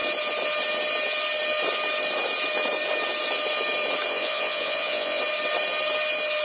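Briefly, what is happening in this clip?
Steady hiss with a faint, even whine running through it.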